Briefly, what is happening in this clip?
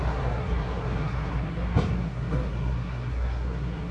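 Food truck's engine idling steadily beside highway traffic.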